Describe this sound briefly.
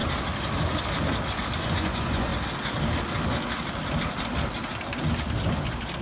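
Belarus 1221 tractor's six-cylinder diesel engine running steadily while it pulls a Kyrgyzstan small square baler, with the baler's plunger and feed mechanism clattering and knocking as it packs hay.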